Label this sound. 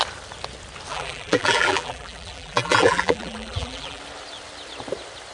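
wok spatula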